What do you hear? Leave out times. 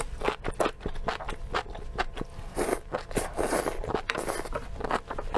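Close-miked chewing and crunching of raw red chili peppers, a dense run of crisp, wet crackles that goes on without pause.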